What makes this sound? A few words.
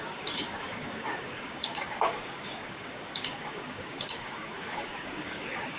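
computer mouse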